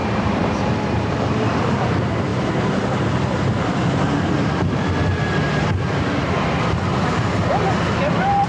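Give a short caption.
A vehicle engine running with a steady low drone, heard from the passenger trailer riding close behind it, with wind on the microphone. Faint voices come and go among the passengers.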